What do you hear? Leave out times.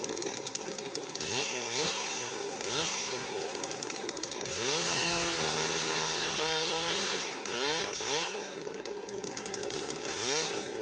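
Two two-stroke Farmertec Holzfforma chainsaws, a G660 and a G444, running together and cutting into a hardwood log.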